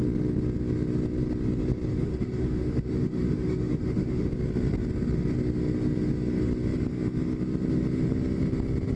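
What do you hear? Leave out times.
Kawasaki KLX250SF's single-cylinder four-stroke engine through a Muzzy aftermarket exhaust, accelerating hard up through the gears.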